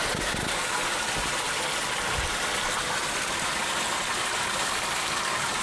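A steady, faint hissing noise with no distinct events, and a few soft low bumps in the first second.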